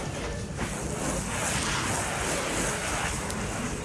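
Garden hose spray nozzle spraying water, a steady hiss that starts about a second in, over a low rumble of wind on the microphone.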